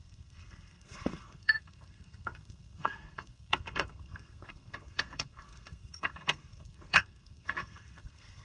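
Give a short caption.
Irregular sharp metallic clinks and taps of bolts, nuts and washers being handled and threaded while a backhoe's axle housing is bolted up to the frame, over a steady low rumble.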